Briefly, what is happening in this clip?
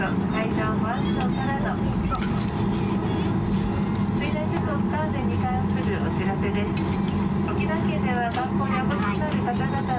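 Cabin crew announcement over a Boeing 737-800's public-address system, heard inside the cabin over the steady drone of its CFM56 jet engines as the aircraft taxis after landing.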